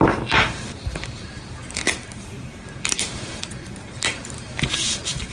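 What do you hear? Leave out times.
Small handling sounds on a craft desk: about five short, sharp clicks and taps.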